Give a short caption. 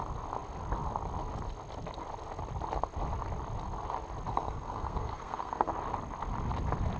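Tandem fat bike riding over loose rocky gravel: fat tyres crunching on stones, with a constant clatter of small knocks and rattles.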